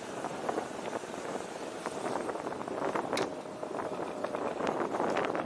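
A moving vehicle's ride noise: a steady rumble and hiss with frequent small rattles and knocks.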